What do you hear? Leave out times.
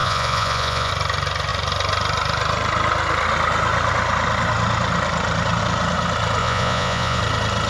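Massey Ferguson 240 tractor's three-cylinder diesel engine running steadily while the tractor pulls a rear-mounted tillage implement through dry soil.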